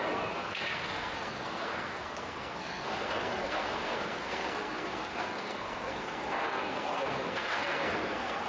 L'Aquila, Piazza Duomo - 2017-05-22 11-Piazza Duomo
L'Aquila AQ, Italy, May 2017